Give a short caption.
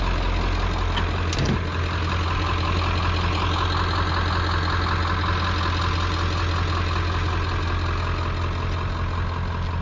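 1996 Ford F350's 7.3 L Power Stroke turbo-diesel V8 idling steadily, loudest near the open engine bay.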